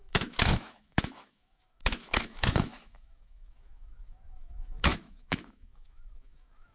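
Shotgun blasts from several hunters firing at geese overhead: about six shots in quick, uneven succession in the first three seconds, then two more about five seconds in.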